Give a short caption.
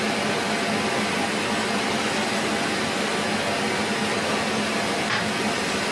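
1990 Mazak H630 horizontal machining center running with a steady whirring hum as its pallet table indexes round.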